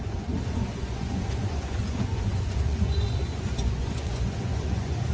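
Steady low rumble of workshop background noise, with a few light clicks as hand tools are handled on a bare diesel cylinder head.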